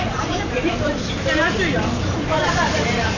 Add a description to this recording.
Walking through the traditional market, Zoom H4n +Rode NT4